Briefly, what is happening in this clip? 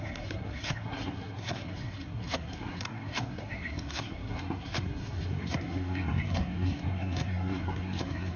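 Steel cleaver chopping green onions on a wooden chopping board.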